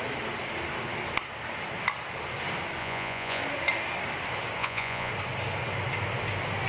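Cooking oil heating in a nonstick frying pan: a steady hiss with a handful of sharp, scattered pops.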